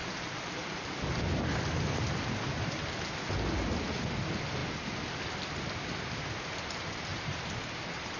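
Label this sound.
rain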